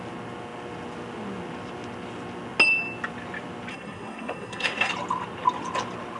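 A steady hum, broken about two and a half seconds in by one sharp clink that rings briefly. From about four and a half seconds in come a run of small clinks and light splashy noise.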